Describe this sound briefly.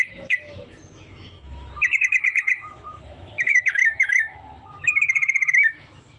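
Yellow-vented bulbul (trucukan) singing loudly: about fifteen short, bubbly phrases, many of them rapid stuttering strings of notes.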